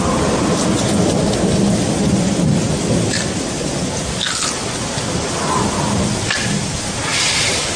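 Thunderstorm: rain falling steadily with a low rumble of thunder, and a few short sharp ticks scattered through it.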